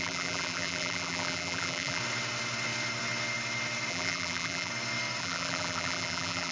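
Tormach PCNC 1100 running as a Duality lathe, its spindle turning an aluminum spike on the slow-feed finish pass. The machine runs steadily, a hum with a steady high whine over it.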